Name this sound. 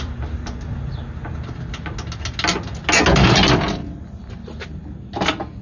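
AC condenser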